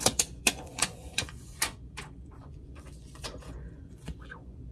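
A hard plastic Casetify phone case clicking and snapping as it is pressed and fitted onto a phone. Several sharp clicks come in the first two seconds, then softer, scattered ticks.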